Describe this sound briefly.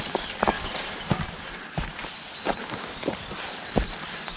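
Mountain bike climbing a rough, stony dirt trail: tyres crunching over loose ground.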